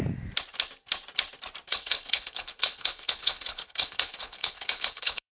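A rapid, uneven run of sharp clicks, about six a second, that cuts off abruptly near the end.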